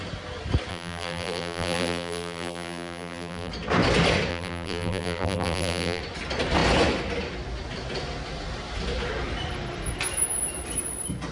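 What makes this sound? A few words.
forklift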